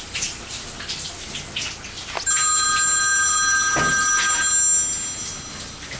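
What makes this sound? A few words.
chime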